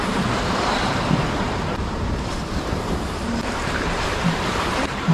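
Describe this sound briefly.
Ocean waves washing against a rock breakwall, with wind.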